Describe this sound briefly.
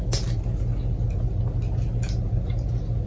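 Close-up chewing of a cheesesteak sandwich: scattered soft clicks and mouth smacks, over a steady low hum.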